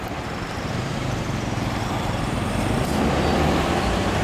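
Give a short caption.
Road traffic with heavy vehicles passing close by.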